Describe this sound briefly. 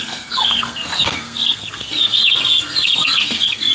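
A turkey and a rooster fighting: wings flapping and bodies striking in a few sharp bursts, over constant quick, high chirping of small birds.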